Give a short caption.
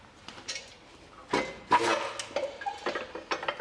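Metal clanks and clinks as a reassembled coil-spring front strut is lifted out of the steel jaws of a spring compressor. Short ringing follows the knocks.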